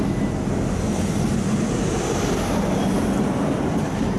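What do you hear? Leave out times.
Bombardier Itino diesel railcar approaching and running past along the platform.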